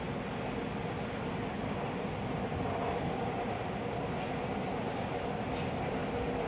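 Toronto subway train running through a tunnel, heard from inside the car: a steady, fairly loud rumble of wheels on rails, with a faint humming tone that gains a second, higher hum about halfway through.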